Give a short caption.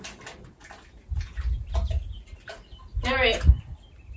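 Handling noise of plastic buckets and a jug: a string of clicks and knocks with stretches of low rumbling, as lime mixed with water is dumped into a bucket.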